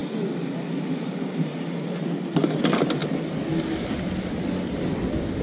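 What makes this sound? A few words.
rumble and handling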